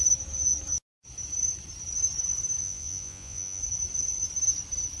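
Crickets trilling steadily at night, a continuous high-pitched chirring, broken by a brief total silence about half a second in.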